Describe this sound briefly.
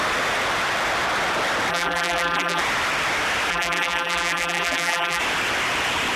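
Zetor 6341 Super tractor's diesel engine working under load at close range while its front loader pushes stones, so loud that it comes through as a steady, distorted noise with no clear pitch.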